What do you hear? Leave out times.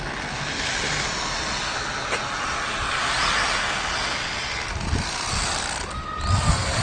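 Passing road traffic.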